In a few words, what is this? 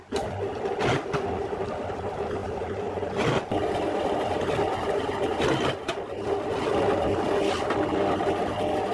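drill press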